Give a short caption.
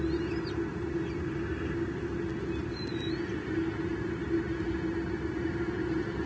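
Steady outdoor rumble and hum from the nest-cam microphone.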